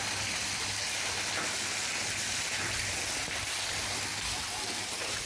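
Steady outdoor background hiss with a faint, uneven low rumble and a few faint ticks.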